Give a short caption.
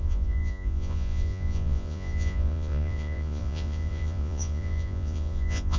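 Mitsubishi Lancer Evolution running over a disused road: a low, steady engine and road rumble with occasional sharp knocks and clatters.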